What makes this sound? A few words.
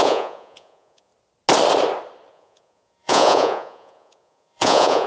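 pistol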